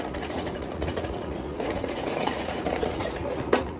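Small plastic cups clattering and tapping against a tiled floor and each other as they are handled, with one sharper click near the end.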